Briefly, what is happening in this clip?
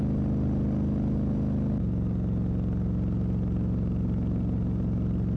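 Triumph Scrambler 1200 XC's 1200 cc parallel-twin engine and exhaust running steadily at road speed, loud and close.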